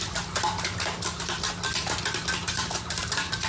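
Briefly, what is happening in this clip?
Dogs splashing and lapping water from a stainless steel bowl, with rapid wet laps and metallic clinks that grow busier and louder until they stop abruptly. A much quieter stretch follows with faint low sounds from puppies wrestling.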